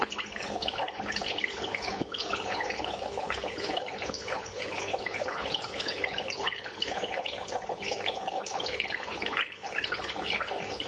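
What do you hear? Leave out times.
Aquarium water trickling and splashing steadily, a dense patter of small drips and bubbles, with a steady hum underneath.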